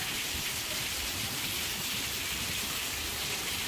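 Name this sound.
rain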